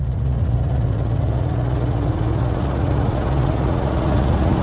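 Toyota 4Runner engine running steadily under throttle, its pitch creeping slowly upward, as the truck tries to drive out of deep snow where it is stuck.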